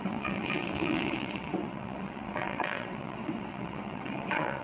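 Handling noise at a sewing machine: fabric rustling as the stitched piece is pulled away, then two sharp clicks. Near the end comes one louder snip of scissors cutting the thread at the needle.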